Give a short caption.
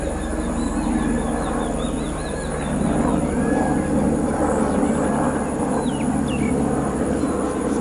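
Outdoor rural ambience.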